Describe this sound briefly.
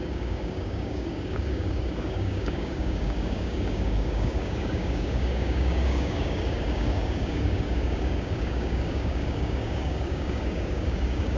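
Outdoor town street ambience: a steady low rumble that swells a little over time, with no clear single event.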